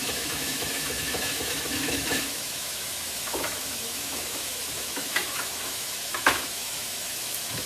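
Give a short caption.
Chicken and garlic frying in a sauté pan on a gas burner, a steady sizzle with a few sharp pops standing out through it.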